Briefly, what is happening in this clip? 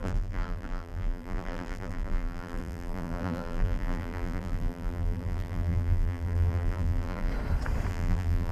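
Wind buffeting the microphone, with the tyre and frame noise of a mountain bike riding down a dirt trail.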